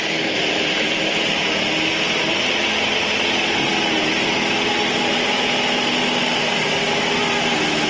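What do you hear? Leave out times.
Off-road jeep engine running hard under load in low gear as it crawls through mud, its pitch sagging and rising again several times.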